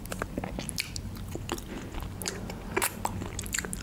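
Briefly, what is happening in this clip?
Close-miked eating of a KFC fried chicken drumstick: crisp crunches and sharp clicks of the breaded coating being bitten, with wet chewing between, irregular throughout.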